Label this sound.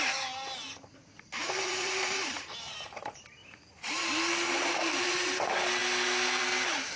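toy excavator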